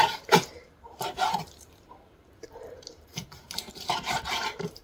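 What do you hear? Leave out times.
Kitchen knife slicing raw chicken breast into strips on a plastic cutting board: several short bursts of cutting strokes, the blade scraping through the meat.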